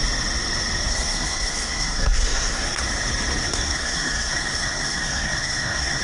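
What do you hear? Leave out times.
Steady evening insect chorus, a continuous high-pitched trill. A few sharp clicks and knocks close by.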